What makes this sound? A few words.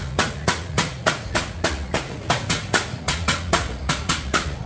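knocking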